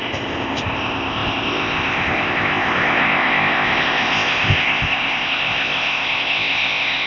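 Airliner's engines heard from the airport: a steady rushing engine noise that grows louder over the first few seconds, then holds.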